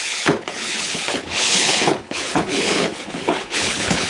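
Cardboard box being slid off a polystyrene foam packing block: repeated rubbing and scraping strokes with a few light knocks.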